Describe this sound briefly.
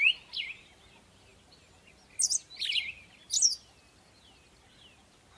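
Birds chirping.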